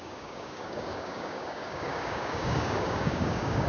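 Wind blowing across the microphone over the wash of small waves breaking on the shore. About two and a half seconds in, the wind buffeting turns heavier, a flickering low rumble.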